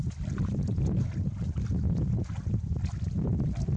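Wind buffeting the microphone, a loud steady low rumble, with scattered light rustling as a mesh hand net is dragged through grass and shallow water.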